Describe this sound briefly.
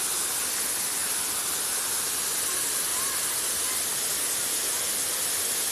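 Waterfall cascading over a rock ledge into a plunge pool: a steady, even rush of falling water.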